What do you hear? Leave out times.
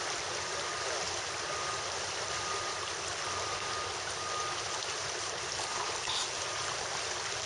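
Steady rushing of river water running over a shallow riffle.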